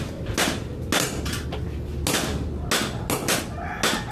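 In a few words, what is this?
hammer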